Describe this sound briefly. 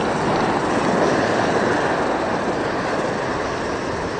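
Sea surf breaking and washing over rocks, a steady rushing noise, with wind buffeting the microphone.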